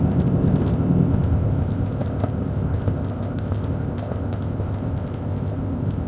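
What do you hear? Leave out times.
Detroit Diesel Series 60 engine of an MCI D4500 coach.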